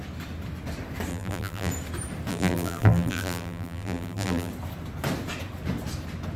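Scattered thuds and slaps of boxing gloves and feet on the ring canvas during sparring, the heaviest thud about three seconds in, over a steady low hum.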